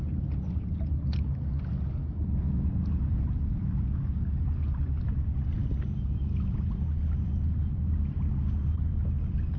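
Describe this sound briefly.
Steady low hum and wind noise of a fishing kayak out on open water.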